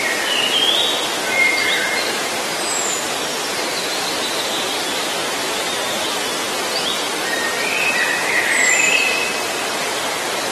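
A small songbird singing two short phrases about six seconds apart, each a quick run of notes ending in a thin, high falling note, over a steady faint hiss of forest ambience.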